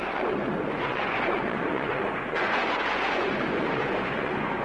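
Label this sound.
thunder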